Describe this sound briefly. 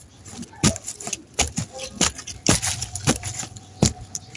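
A stick jabbing and scraping into loose soil to dig out around a plant's roots.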